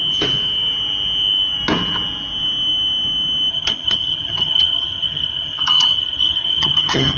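JCW-Q03 power strip tester's alarm buzzer sounding one continuous high-pitched tone, signalling a fail because the switch of the power strip under test is turned off. A few clicks and knocks from handling the strip and its switch, the sharpest about one and a half seconds in.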